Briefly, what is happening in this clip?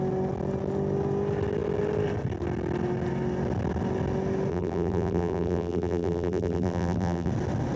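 A car's engine heard from inside the cabin, accelerating hard down a straight.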